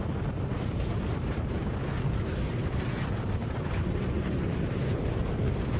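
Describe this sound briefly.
Wind buffeting a motorcycle-mounted microphone at road speed, with the motorcycle's engine running steadily underneath.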